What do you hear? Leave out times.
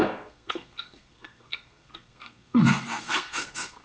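A man chewing a mouthful of sushi roll loaded with wasabi, with short wet clicks and smacks.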